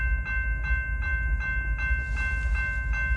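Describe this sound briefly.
Railroad grade-crossing warning bell ringing steadily in fast, even strokes, over the low rumble of a slow-rolling freight train of covered hopper cars.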